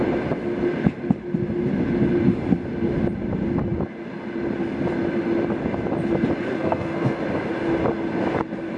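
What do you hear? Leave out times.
Suburban train carriage running along the track, heard from the last carriage: a steady rolling rumble of wheels on rails with a steady hum and occasional knocks.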